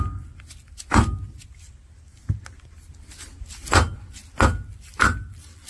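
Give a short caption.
A mallet tapping a new O-ring-sealed hydraulic piston down into the Ford 8N's lift cylinder: about ten sharp blows in irregular groups. Some blows leave a brief metallic ring.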